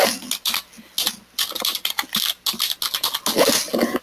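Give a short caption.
Typing on a computer keyboard: a quick run of keystrokes with a few short pauses between words.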